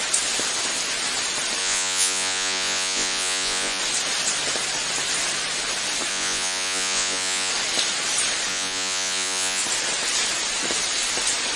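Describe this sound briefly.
Steady rain falling: an even hiss with scattered individual drops standing out as small ticks.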